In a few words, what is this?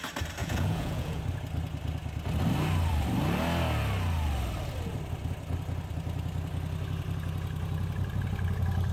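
motorcycle engine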